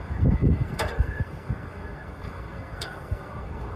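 Metal kitchen tongs clicking as meatballs are picked off the grill and set on a plate: dull low thumps in the first second, then two sharp metallic clicks, about a second in and about three seconds in, each with a brief faint ring.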